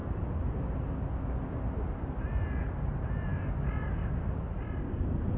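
A bird calling four times in quick succession in the middle, over a steady low rumble of outdoor ambience.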